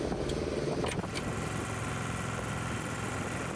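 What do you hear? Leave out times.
Flight-line machinery running: steady engine noise from aircraft ground support equipment and jet aircraft, its pitch and tone shifting several times.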